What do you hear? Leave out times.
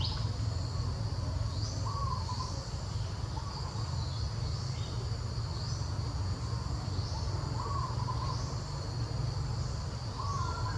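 Birds calling over a steady insect buzz.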